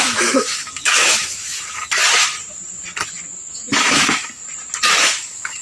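Gritty scrapes of a steel shovel scooping cement mix off a concrete floor, five strokes about a second apart.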